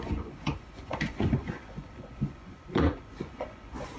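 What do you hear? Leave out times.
Handling noise as a fabric canopy is pulled over and pressed onto a Bugaboo Fox carrycot: fabric rustling with scattered plastic clicks and knocks.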